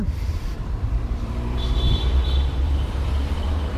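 A car engine running close by on the street, a low rumble throughout, with a faint engine tone that drops slightly in pitch over the first half.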